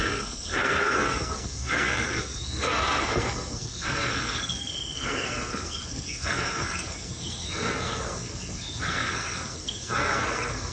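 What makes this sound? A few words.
breathing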